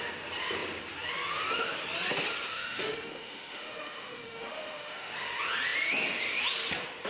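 RC monster trucks accelerating hard across a concrete floor: their electric motors whine, rising in pitch as they gain speed, over tyre scrub. A second rising whine comes near the end.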